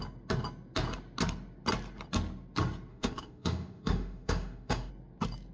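Rolling pin pounded end-down into a stainless steel bowl, crushing Oreo cookies: a steady run of sharp knocks, about two a second.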